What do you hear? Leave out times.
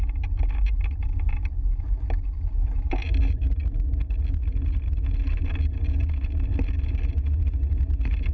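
Wind buffeting the microphone of a camera mounted on a moving bicycle: a loud, steady low rumble.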